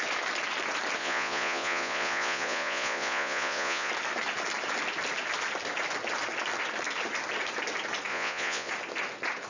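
Crowd applauding, dense steady clapping that fades out just after the end, with one voice giving a short call about two and a half seconds in.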